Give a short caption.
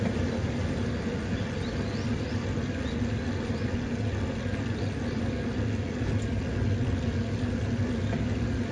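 A car driving along a road, with steady low engine and road noise.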